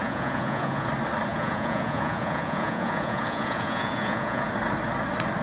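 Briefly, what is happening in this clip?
Heavy trucks' diesel engines idling, a steady, even rumble.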